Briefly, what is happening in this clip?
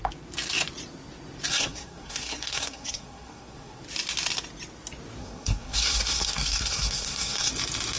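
Spoon and utensil clinks and knocks against a pot.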